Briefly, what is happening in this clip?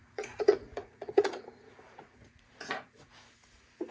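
Baby Lock Evolution serger's air-threading system firing.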